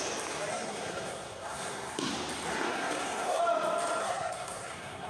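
Table tennis ball clicking off the bats and table in a rally, under people's voices talking in the hall, with a louder voice near the end.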